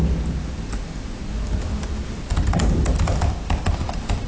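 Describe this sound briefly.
Typing on a computer keyboard: an irregular run of key clicks and duller thumps as a line of text is entered.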